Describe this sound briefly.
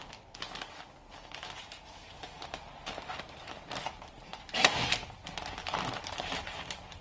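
Staple gun firing staples through the paper facing of fiberglass insulation batts into wooden rafters.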